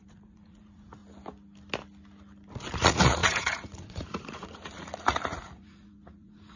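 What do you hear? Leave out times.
Foil-lined Calbee potato chip bag crinkling as it is handled.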